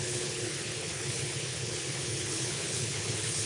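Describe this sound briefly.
Gravity-feed compressed-air paint spray gun hissing steadily as it atomizes paint.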